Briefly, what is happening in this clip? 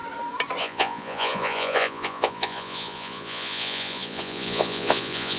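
Food with chopped garlic and dried red chillies sizzling in hot oil in a wok, stirred and scraped with a spatula, with many small clicks. The sizzle cuts off for an instant several times.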